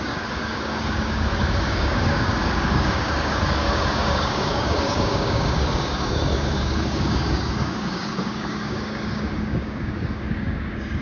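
Class 153 diesel railcars moving along the platform, their underfloor diesel engines running with a steady low drone under the rumble of wheels on the rails, getting louder about a second in.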